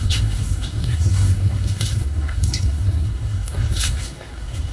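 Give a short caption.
Close-up eating sounds of a person eating rice and egg curry by hand: scattered wet mouth clicks and smacks from chewing, with soft squishing as her fingers mix the rice on the plate, over a steady low hum.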